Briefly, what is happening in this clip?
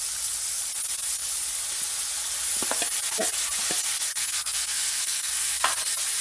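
Steady sizzling in a wok as slices of bitter gourd go into the sautéed pork, tomato and onion. A few sharp clicks of a utensil on the pan are heard.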